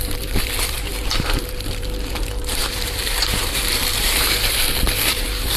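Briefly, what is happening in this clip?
Close-miked eating of spicy braised rabbit heads: wet chewing, lip smacks and sucking at the meat, with many small crackling clicks as the head is pulled apart and gnawed. A faint steady hum runs underneath.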